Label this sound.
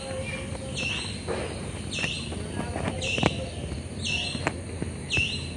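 bird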